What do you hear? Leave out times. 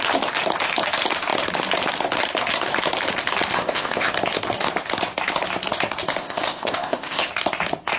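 Audience applauding.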